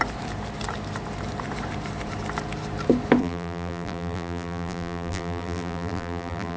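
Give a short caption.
Screwdriver working the cap screws of a Maytag 72 connecting rod on its crankshaft: small metal clicks and scrapes.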